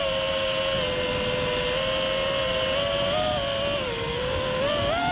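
Brushless motors and Ethix Watermelon props of a 6-cell FPV racing quad whining at a steady pitch, then rising and falling with throttle as it maneuvers, climbing sharply just before the end. Airflow rushes over the onboard GoPro's microphone underneath.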